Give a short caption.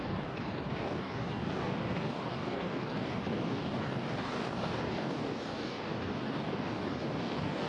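Steady rush of wind buffeting the camera microphone while riding a bicycle along a gravel track, mixed with the even noise of tyres rolling over gravel.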